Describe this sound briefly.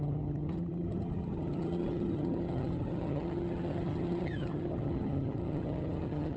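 The 1988 RUF CTR Yellow Bird's twin-turbo flat-six running hard at racing speed, heard from inside the cockpit. The engine note climbs and drops back again and again as it goes through the gears, with a short falling whistle several times.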